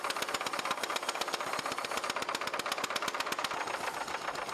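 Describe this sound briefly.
Mechanical power hammer pounding a red-hot steel bar in a rapid, steady rhythm, easing briefly a couple of times.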